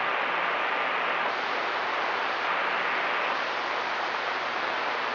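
CB radio receiver static: a steady hiss on an open channel with no station coming through and a faint low hum under it, as the skip has faded out.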